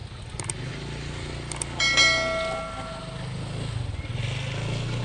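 Street traffic: a vehicle engine running with a steady low hum, and a single bright bell ring about one and a half seconds in that fades out over a second or so.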